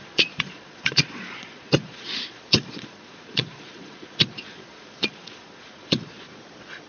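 Hand tools chopping a hole through lake ice: sharp single strikes, several in quick succession at first, then about one a second.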